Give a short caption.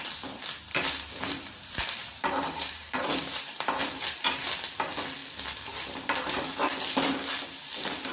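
Black nightshade leaves and grated coconut sizzling in ghee in a kadai while a metal spatula stirs them, scraping and clicking against the pan. The greens and coconut are being sautéed until they wilt.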